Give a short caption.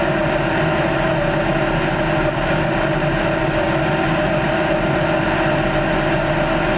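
Race car's engine running steadily at high cruising speed, with no gear changes, over steady road and wind noise.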